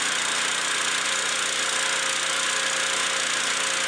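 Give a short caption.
Gas-engine pressure washer running steadily, its small engine's hum under the hiss of the high-pressure water jet.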